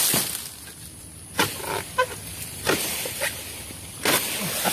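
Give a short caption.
A pole-mounted harvesting sickle cutting oil palm fronds.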